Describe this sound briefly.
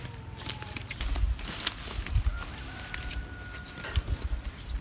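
A rooster crowing.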